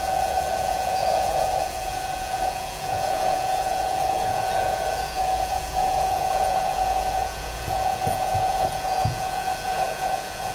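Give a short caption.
Hair dryer running steadily, blowing hot air to soften the double-sided tape of a phone's back cover.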